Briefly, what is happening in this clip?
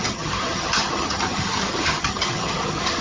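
Small clothes iron pressed and moved over a sheet of paper on a cardboard backcard: faint paper rustling with a few light clicks.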